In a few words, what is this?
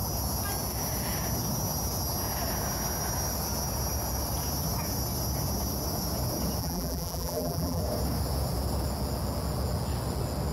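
insects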